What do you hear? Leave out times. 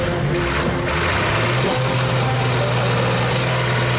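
Diesel tractor engine run hard under full load pulling a weight-transfer sled.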